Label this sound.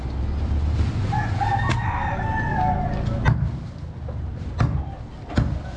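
rooster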